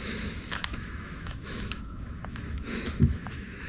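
Soft rustling and handling noise from a handheld camera, with scattered light clicks and a dull thump about three seconds in.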